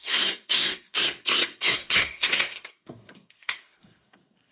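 Handheld cordless power tool spun in about eight quick trigger bursts, driving a bolt on the turbo's V-band clamp, followed by a few lighter clicks.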